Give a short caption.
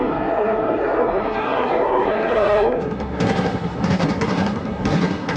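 Norfolk Southern freight locomotive's multi-chime horn blowing for a grade crossing in three blasts.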